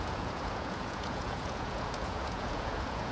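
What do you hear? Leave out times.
Steady rain falling on the river's surface: an even hiss, with a few brief louder drops or splashes now and then.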